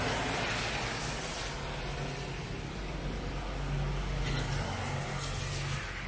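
Street traffic: a motor vehicle's engine hums close by over the hiss of passing cars, easing off about six seconds in.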